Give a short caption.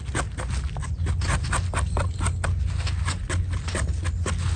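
Small knife blade scraping soil off the stem of a freshly picked bolete mushroom.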